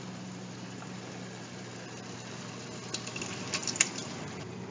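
Crushed canned tomatoes poured from a glass bowl into a pot of rice: wet plops and a few sharp clicks come about three to four seconds in, over a steady low hum.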